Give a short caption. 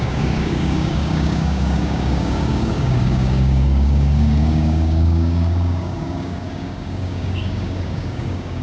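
Street traffic with cars and motorcycles passing.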